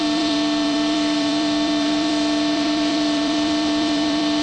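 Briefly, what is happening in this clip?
Steady, unchanging hum with one strong mid-pitched tone and a ladder of fainter overtones above it.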